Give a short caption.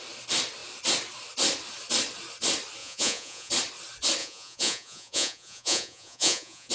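Kapalabhati breathing.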